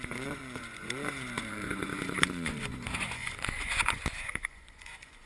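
Snowmobile engine revved in quick repeated throttle blips, then its pitch slides down as the revs drop away, leaving only faint noise from about four and a half seconds in. A few sharp clicks sound over it.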